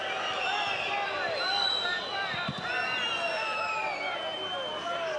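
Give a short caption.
Football stadium crowd noise: many spectators' high-pitched calls and whistles overlapping, rising and falling.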